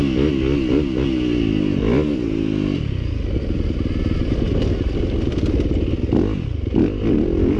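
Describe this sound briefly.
Yamaha dirt bike engine revving up and down as it is ridden, its pitch climbing and dropping many times over.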